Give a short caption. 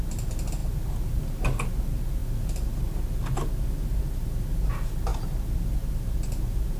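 Scattered, irregular keystrokes and clicks on a computer keyboard and mouse, a few at a time with pauses between, over a steady low hum.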